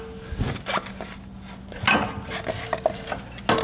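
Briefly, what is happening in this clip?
Metal-on-metal knocks and clunks as a Jeep front axle shaft and its unit-bearing hub are slid by hand into the steering knuckle: about six separate knocks, with a faint ring lingering after some of them.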